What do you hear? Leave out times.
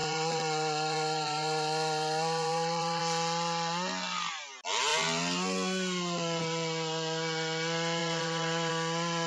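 Two-stroke chainsaw held at full throttle, cutting through mango tree limbs in several long steady stretches. Its pitch dips and climbs back each time it comes off the cut.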